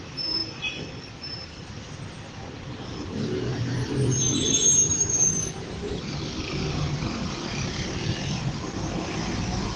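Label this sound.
bus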